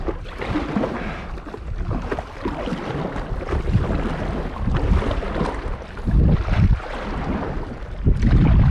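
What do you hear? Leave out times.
Paddle strokes swishing and splashing water beside a stand-up paddleboard, in uneven surges.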